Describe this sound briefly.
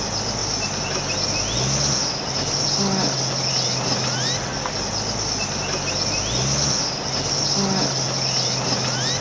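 A cricket-like high chirring over a low tone pattern that steps in pitch.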